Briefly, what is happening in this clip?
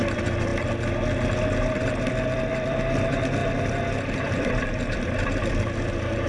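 Legend car's Yamaha motorcycle engine heard from inside the cockpit, running steadily on track.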